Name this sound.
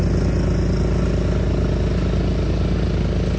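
lawn mower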